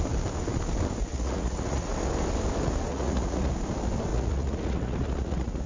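Wind buffeting the microphone of a camera riding on a motorcycle at road speed: a steady low rumbling rush of wind noise.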